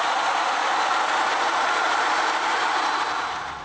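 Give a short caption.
DS301 handheld planetary polisher, driven by a FEIN polisher motor, running with its pads on a wet concrete countertop.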